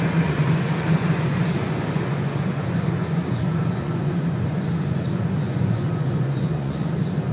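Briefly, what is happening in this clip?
Steady road noise of a car driving: tyre and engine rumble that holds even throughout, with a strong low drone.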